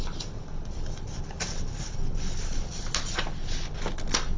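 Paper cards being handled and swapped: light rustles and a few sharp clicks, the sharpest about four seconds in, over a faint steady room hum.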